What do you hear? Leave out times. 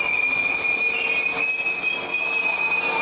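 Izukyu 'Resort Odoriko' electric train pulling into a station platform and slowing to a stop: wheels rumbling and clacking over the rails.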